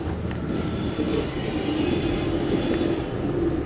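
Freight train rolling through a rail yard, heard from inside a car, with a steady low rumble. A thin, high-pitched squeal, typical of steel wheels on the rail, rises about a second in and fades a little after three seconds.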